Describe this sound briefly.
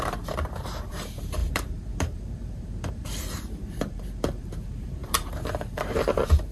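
Hands unboxing a toy playset: scattered scratching, tearing and crinkling of cardboard and plastic packaging.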